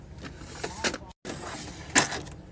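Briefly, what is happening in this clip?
Small plastic and metal keychain items clicking and clattering as they are picked up and set down: a lip gloss tube, key rings, plastic keys and pepper-spray holders, with clear plastic organizer drawers being handled. The clatter comes in many short, separate bursts.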